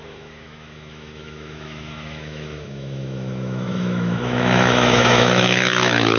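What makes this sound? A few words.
rally car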